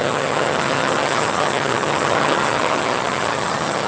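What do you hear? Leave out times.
Car engines idling with a low steady hum that shifts in pitch now and then, under the chatter of a crowd.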